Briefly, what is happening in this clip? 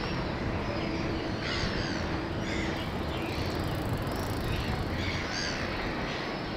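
Outdoor city ambience full of small birds chirping repeatedly over a steady background hum.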